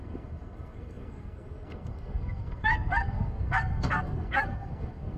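An animal yelping: about five short, high calls in quick succession, starting about two and a half seconds in, over a low rumble.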